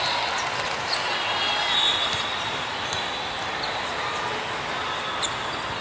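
Steady hubbub of a large, echoing sports hall during a volleyball tournament: spectators' and players' voices mixed with scattered thuds of volleyballs being bounced and hit, and a few short high squeaks or clicks.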